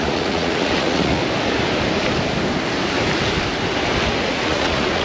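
Steady wash of small waves breaking and running over a shallow sand flat, with wind buffeting the microphone.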